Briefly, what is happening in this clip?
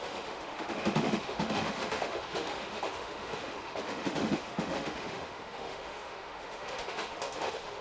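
Wheels of an ICF passenger coach clattering over the rails at speed.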